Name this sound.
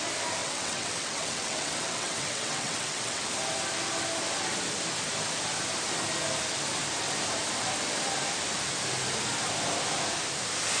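rushing noise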